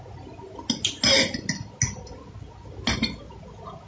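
Metal fork clinking and scraping against a ceramic plate while twirling spaghetti: a few sharp clinks about a second apart, the loudest a little over a second in.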